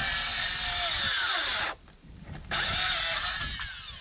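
Cordless circular saw cutting through a wooden plank: a loud run of about two seconds, a short break, then a second, shorter run, and the motor's whine falls away as the blade spins down near the end.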